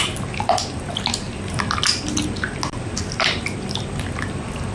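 Hands squishing and kneading small beef chunks in a wet yogurt-and-oil marinade in a glass bowl: soft, irregular squelches with small clicks.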